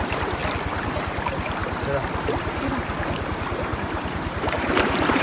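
Shallow stream water splashing and moving around someone wading, over a rapid, even low pulsing; the splashing grows louder near the end.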